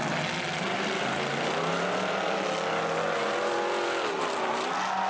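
Several demolition-derby cars' engines revving hard at once, their pitch rising and falling as the cars drive and ram one another.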